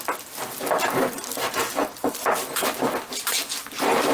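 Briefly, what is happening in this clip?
Three-strand polysteel rope being spliced by hand: the strands rustle and creak as they are twisted open and pulled through, with irregular sharp clicks and knocks.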